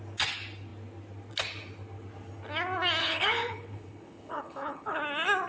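Indian ringneck parakeet calling: two short shrill screeches in the first two seconds, then two longer warbling, wavering chatters about three and five seconds in.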